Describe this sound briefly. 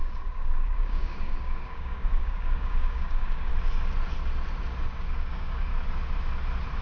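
Diesel railcar engine idling: a steady low rumble with a thin steady whine above it.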